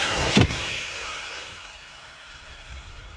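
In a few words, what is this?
RC car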